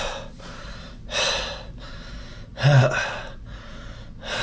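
A man breathing hard, four audible breaths about a second and a half apart; the third, about three seconds in, is the loudest and voiced, like a gasp.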